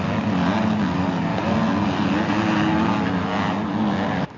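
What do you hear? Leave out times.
Motocross bike engines revving up and down as the bikes race through deep mud.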